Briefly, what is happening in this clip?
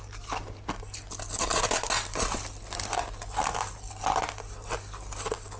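Crushed ice and ice cubes bitten and chewed up close: many irregular crisp crunches.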